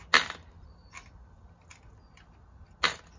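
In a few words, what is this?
model engine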